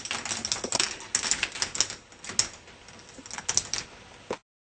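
K'nex ball machine: plastic balls clicking and clattering against plastic track and connectors, a dense run of sharp clicks that thins out after about two and a half seconds and cuts off abruptly near the end.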